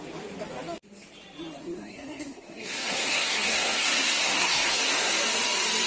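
Indistinct voices of people talking in the background, broken by an abrupt cut about a second in. From about three seconds in a steady hiss comes up under the voices.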